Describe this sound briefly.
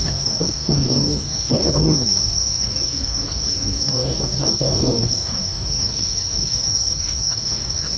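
Steady high-pitched drone of insects, with softer low sounds coming and going underneath and a few faint clicks.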